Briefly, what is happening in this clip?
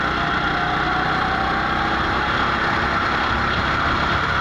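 Go-kart engine heard from a camera mounted on the kart while racing, its pitch rising and falling repeatedly as the driver accelerates and lifts through the corners.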